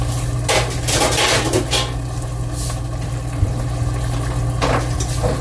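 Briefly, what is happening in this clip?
Kitchen clatter: scattered clicks and knocks of dishes, pots and cupboards, with a few short rustles, over a steady low hum.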